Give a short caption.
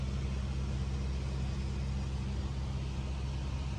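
Cessna 150's four-cylinder Continental O-200 engine and propeller running steadily in flight, a constant low drone.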